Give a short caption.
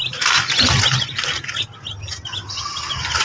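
Baby chicks peeping, many short high chirps.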